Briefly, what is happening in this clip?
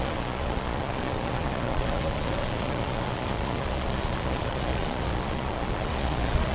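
Steady low engine rumble of a yakatabune pleasure boat passing on the river, over a constant wash of water and wind noise.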